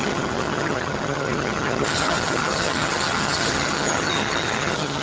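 Steady low rumble with a light hiss, with a few faint high chirps about three and a half seconds in.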